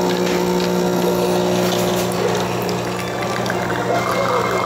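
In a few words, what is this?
espresso machine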